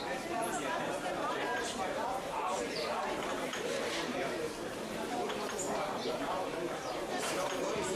Sofia Market Walk
Walk over the Sofia Market, starting in a hall with playing children, stopping once and again for listening to chats by people meeting each other.
Sofia, Bulgaria, 5 April